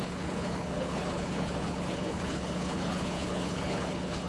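Diesel train running steadily along single track, heard from the driver's cab: a constant engine drone mixed with the rumble of wheels on the rails.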